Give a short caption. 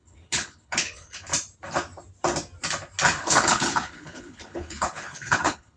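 A toy rolling down a plastic spiral ramp tower, clattering and rattling.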